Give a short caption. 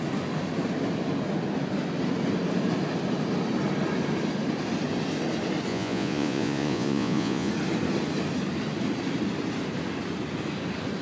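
Freight cars (covered hoppers, gondolas and tank cars) rolling steadily past over a grade crossing.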